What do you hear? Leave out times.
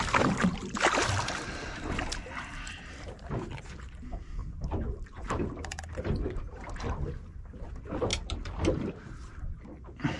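Water lapping against a small boat's hull, with wind on the microphone.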